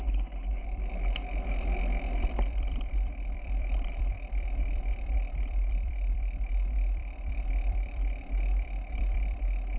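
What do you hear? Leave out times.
Steady wind buffeting and road rumble on the microphone of a camera riding on a moving bicycle, with a few sharp knocks from bumps in the road.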